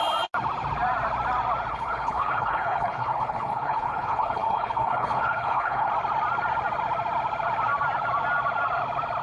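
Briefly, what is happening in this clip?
Many vehicle sirens wailing at once in a dense, overlapping chorus, their pitches rising and falling out of step with one another.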